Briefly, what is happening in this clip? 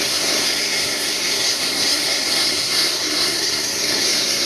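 Steady electrical hum, several even tones over a faint hiss, unchanging throughout.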